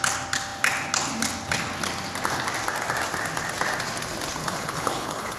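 Congregation applauding a handbell choir, at first in scattered single claps that fill in to steady applause about two seconds in. The last handbell tone fades out under the first claps.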